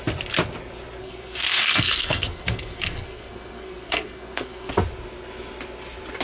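Hands handling a record player's tonearm: scattered light clicks and knocks, with a louder scraping rustle about one and a half seconds in, over a faint steady hum.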